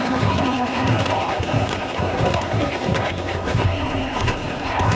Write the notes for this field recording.
Protesting against a gold mining project that threatens Rosia Montana.